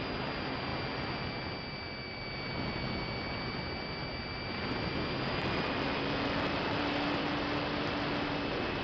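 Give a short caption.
Motor glider in flight, heard through a camera mounted on the airframe: heavy rushing airflow over a steady high whine from the motor and propeller.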